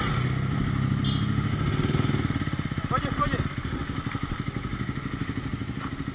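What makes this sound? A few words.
motorcycle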